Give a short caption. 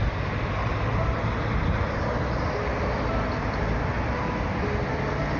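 Road traffic at a city intersection: a steady rumble and tyre hiss of cars and vans passing close by.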